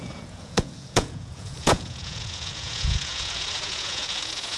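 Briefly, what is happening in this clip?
Aerial fireworks shells bursting.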